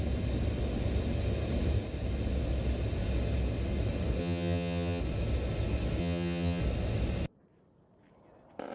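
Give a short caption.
Loud, steady cockpit noise of an A-10 Thunderbolt II in flight: its twin TF34 turbofans and the rush of air, with a steady whine over the top.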